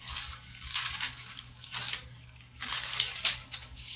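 Thin paper pages rustling in several short bursts as a Bible is leafed through to find a passage.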